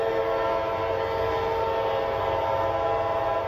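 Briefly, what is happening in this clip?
Diesel freight locomotive's multi-chime air horn sounding two long blasts, one short and one long, the standard grade-crossing pattern, as the train approaches. After the horn, the heavy low rumble of the locomotives and double-stack container cars rolling past continues steadily.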